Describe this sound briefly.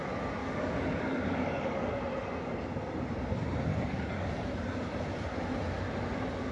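Freight train of tank wagons rolling past at close range.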